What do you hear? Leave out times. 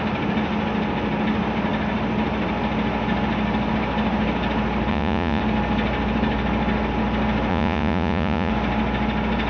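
The training ship Kaiyu Maru's engines run with a steady mechanical drone as the ship moves off along the pier.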